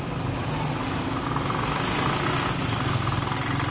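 Motor vehicle engine running steadily with a fast, even throb.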